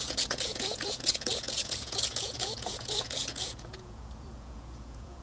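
Rapid scratchy scrubbing strokes on a surface for about four seconds, then they stop, leaving a low hum.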